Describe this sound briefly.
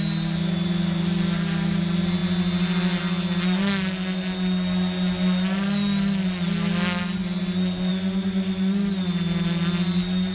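Ironman carbon-fibre quadcopter's electric motors and carbon-fibre props whirring steadily in flight.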